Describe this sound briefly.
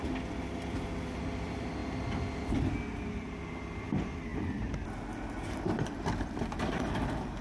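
Refuse truck idling while its Terberg OmniDe hydraulic bin lift tips and shakes two wheelie bins into the hopper and lowers them, with a faint whine and repeated sharp knocks and bangs of the plastic bins against the lift.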